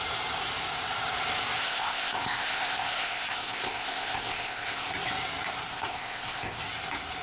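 Frozen mixed vegetables sizzling in olive oil in a saucepan. From about two seconds in, a plastic spoon stirs them, clicking against the pot now and then.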